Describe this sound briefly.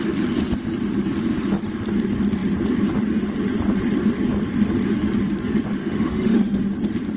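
Wind buffeting the microphone of a handlebar-mounted camera on a moving bicycle, with a continuous rumble and rattle from the tyres on the paved path.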